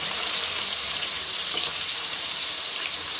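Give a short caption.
Marinated fish steaks shallow-frying in hot oil in a wide kadai, a steady high sizzle, with a few light clicks of a steel spoon as the pieces are turned.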